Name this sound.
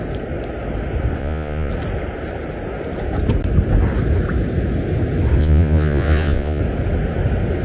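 wind and surf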